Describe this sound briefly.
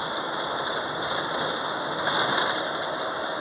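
Steady road and engine noise heard inside a moving bus's cabin.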